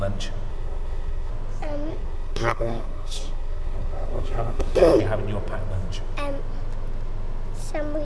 Sports Hall talking lunch with 1/2H
UK, 8 March 2011